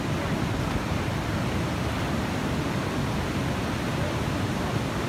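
Water rushing steadily from a dam's open sluice gates into foaming rapids below.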